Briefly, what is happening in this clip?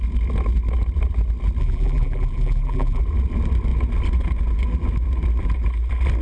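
Mountain bike riding fast down a forest dirt trail, heard as a steady low wind rumble on a GoPro's microphone with tyre noise and the bike rattling over bumps.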